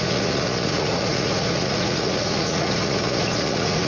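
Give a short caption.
Aquarium pump running: a steady low hum with a hiss of moving water over it.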